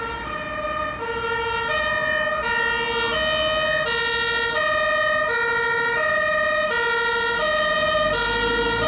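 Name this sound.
siren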